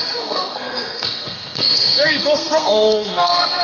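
A basketball bouncing and sneakers squeaking on a hardwood gym floor, with spectators' voices echoing in the hall during the second half, including a call of "Oh my...".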